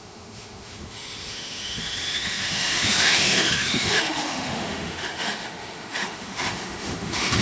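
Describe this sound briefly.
Traxxas E-Maxx electric RC monster truck's motor whining, rising and falling in pitch as it accelerates and slows in several short runs.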